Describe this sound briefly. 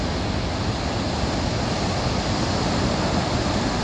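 Small ocean waves breaking and washing up a flat sandy beach.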